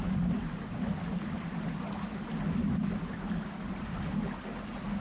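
River water flowing and babbling steadily, with no breaks or separate events.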